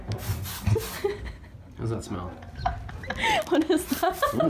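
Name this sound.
voices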